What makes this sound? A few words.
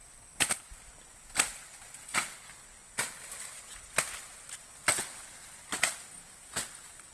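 knocks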